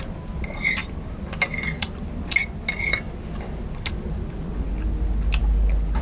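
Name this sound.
spoon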